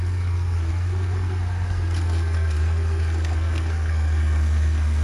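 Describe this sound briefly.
Heavy diesel engines of earthmoving machinery (bulldozer and dump trucks) running steadily, the engine pitch dipping and rising in places as they work.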